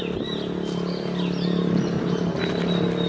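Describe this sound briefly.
Small birds chirping, many short rising and falling chirps in quick succession, over a steady low hum.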